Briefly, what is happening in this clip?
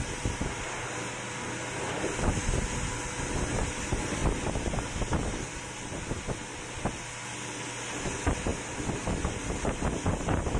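Hose-fed pet grooming blow dryer running steadily, a constant rush of air with a faint steady tone in it, blown through a long-haired cat's fur.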